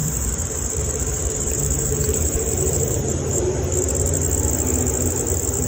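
Steady high-pitched insect chorus over a low rumble.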